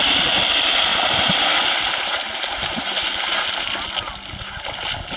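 Water splashing as a man runs through the shallows and plunges into a lake, louder at first and fading as he swims off.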